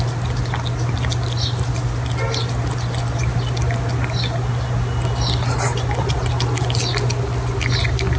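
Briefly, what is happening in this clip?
A cat lapping yogurt from a plastic spoon at close range: a steady run of small wet tongue clicks and smacks, over a low steady hum.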